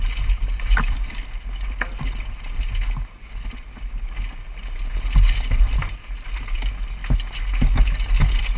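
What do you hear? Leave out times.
Mountain bike descending a rough downhill trail, heard from a helmet camera: a steady low rumble of wind buffeting the microphone, with the rattle and knocks of the bike and tyres over rocks and roots.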